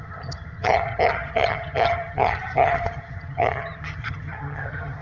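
A dog barking repeatedly, about seven short barks a little over two a second, from about a half to three and a half seconds in.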